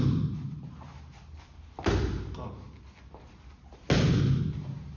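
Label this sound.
focus mitt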